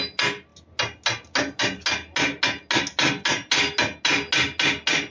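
A hand hammer striking the freshly welded steel main leaf of a Mercedes-Benz truck leaf spring in quick, even blows, about four a second, each with a short metallic ring.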